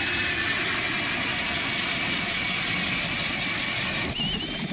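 Cordless-drill-powered ice auger boring through lake ice: a steady motor whine that sinks slowly in pitch as the bit cuts, then wavers and sits a little higher near the end.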